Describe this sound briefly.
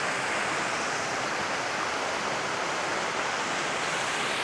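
Small waterfall running at low flow: a steady, even rush of falling water.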